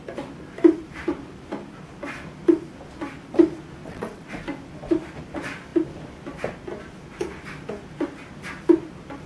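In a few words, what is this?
string instrument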